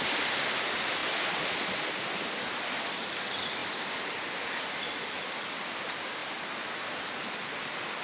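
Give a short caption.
The Una river rushing steadily, a constant wash of water noise.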